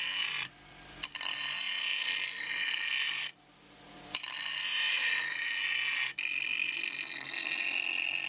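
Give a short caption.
Bench grinder's stone wheel grinding the steel of an old axe head: a loud, high grinding with a few abrupt breaks.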